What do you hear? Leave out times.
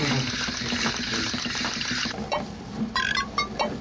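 A steady hiss.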